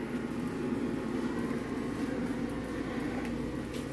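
Steady low hum of large-room ambience, with a few faint clicks over it.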